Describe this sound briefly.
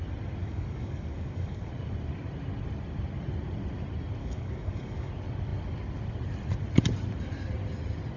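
Steady low hum of room noise in a large, empty gymnasium.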